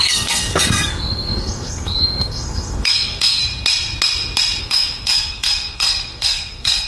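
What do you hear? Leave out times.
A steel lantern-hanger pole being driven into the ground.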